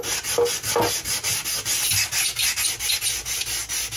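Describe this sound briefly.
Hand sanding the face of a walnut kumiko panel with a sanding block: quick, even back-and-forth rubbing strokes.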